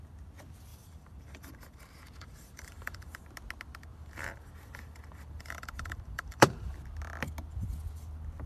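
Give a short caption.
A plastic trim tool prying a trim strip off a BMW E46 door panel: scattered clicks and scrapes, with sharp snaps as the strip's clips pop loose.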